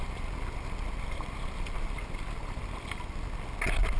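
Steady wash of choppy sea water around a paddled sea kayak's hull. A louder rumbling noise breaks in near the end.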